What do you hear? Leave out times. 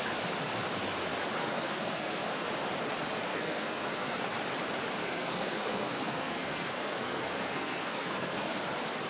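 Floodwater from heavy rain rushing down a normally dry rambla, cascading over rocks and a small stone weir in a steady, even rush.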